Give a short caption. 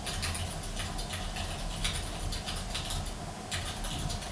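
Typing on a laptop keyboard: a fast, continuous patter of faint keystroke clicks.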